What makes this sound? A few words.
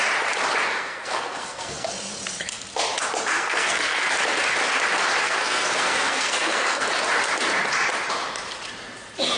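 crowd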